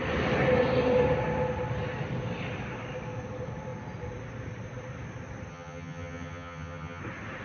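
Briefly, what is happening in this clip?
A passing motor vehicle, heard as a steady drone with a hum.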